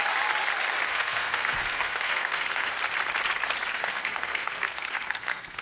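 Concert audience applauding: a dense patter of many hands clapping that thins out and fades toward the end.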